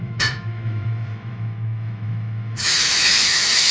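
A low steady hum, then, near the end, a loud even hiss that lasts just over a second and stops abruptly.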